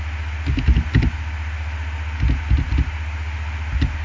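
Computer keyboard typing in a few short runs of key clicks over a steady low electrical hum.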